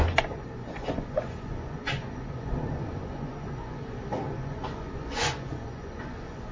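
A chair shifting as someone stands up at the start, then scattered light knocks and clicks of someone moving about and handling things in the room, over a steady low hum.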